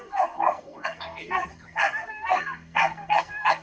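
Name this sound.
dog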